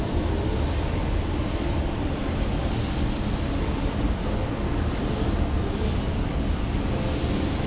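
Steady hiss of compressed air from an Iwata WS-400 Series 2 spray gun laying down silver metallic paint on a car panel.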